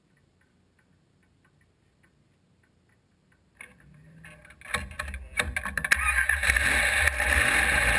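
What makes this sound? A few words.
race car engine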